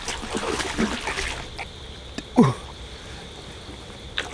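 Water splashing and dribbling as a hooked carp is fought at the surface close to the bank. About two and a half seconds in, there is a short cry that falls in pitch.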